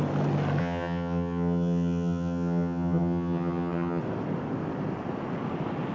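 An engine or machine running with a steady low hum, which fades after about three and a half seconds, leaving a dull background noise.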